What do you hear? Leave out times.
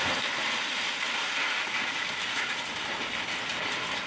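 Wrecking-ball demolition of a brick and concrete building: rubble clattering and crashing down.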